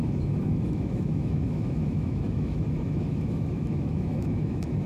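Steady cabin noise inside an Airbus A320 in flight on approach: a loud, even, low rumble of engines and rushing air, with a faint steady higher hum.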